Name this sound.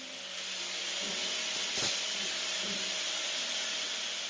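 angle grinder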